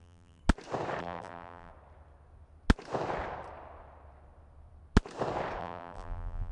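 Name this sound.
revolver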